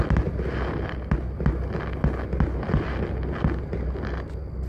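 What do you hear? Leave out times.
Fireworks display: aerial shells bursting in an irregular run of sharp bangs, at times several close together.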